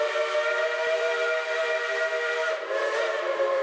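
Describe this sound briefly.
Chime steam whistle of a Shay geared steam locomotive, No. 4, blowing two long blasts of several notes at once, the notes sliding up each time the whistle is opened further.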